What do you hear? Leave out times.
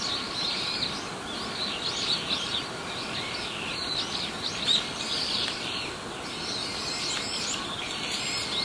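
Outdoor ambience of many small birds chirping and calling in quick, overlapping notes over a steady background hiss.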